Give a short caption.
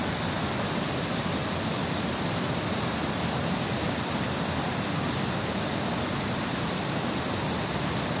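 Water pouring over a small weir into a foaming stream, a steady rushing hiss.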